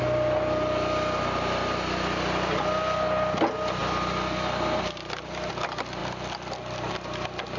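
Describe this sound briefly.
Hydraulic firewood splitter running with a steady engine-and-pump whine that dips briefly in pitch several times. Over it, logs crack and splinter again and again as they are forced through the splitting head.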